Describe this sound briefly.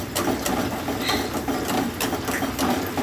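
Wire balloon whisk beating milk and mango purée in a stainless steel pot: a steady fast rattle of the wires clicking against the metal pot.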